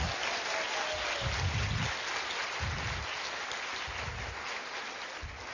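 Audience applauding, the clapping slowly dying down toward the end.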